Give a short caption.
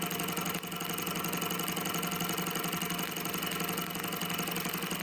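Small model hot-air Stirling engine running steadily on its burner flame: a fast, even mechanical clatter from its piston, displacer and flywheel linkage.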